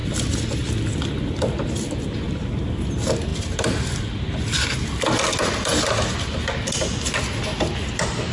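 Small plastic clicks and knocks from a trunk latch actuator and its wiring harness being handled and worked loose by gloved hands, scattered throughout, with a quick run of sharper clicks about five to six seconds in.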